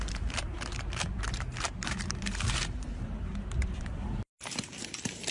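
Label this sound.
ambient noise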